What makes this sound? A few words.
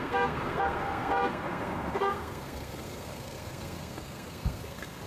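car horn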